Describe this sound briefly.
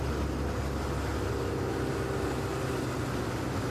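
Samba XXL light aircraft's engine and propeller running, heard inside the cockpit with wind noise, on the approach and landing.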